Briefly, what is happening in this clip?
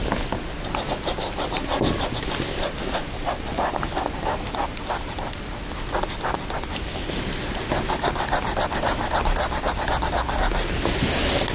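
Pen nib scratching across paper as ink lines are drawn, with many short ticks.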